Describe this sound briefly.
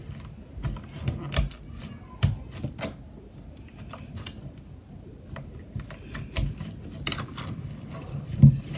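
Clear slime being squeezed, pressed and stretched by hand, giving many small irregular clicks and crackly pops.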